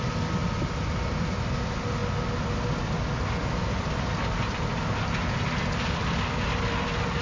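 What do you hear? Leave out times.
Heavy farm machinery running steadily: a low, even engine drone with a few faint steady whining tones above it.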